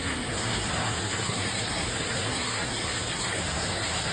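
Heavy rain pouring down onto a flooded street: a steady, even hiss.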